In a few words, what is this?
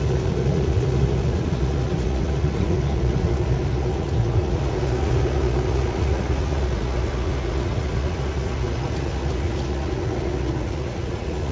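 diesel train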